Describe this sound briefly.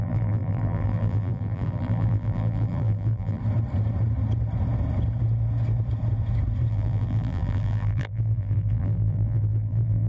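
Steady, loud rumble of wind and road noise from riding a bicycle on wet streets, picked up by a handlebar-mounted GoPro.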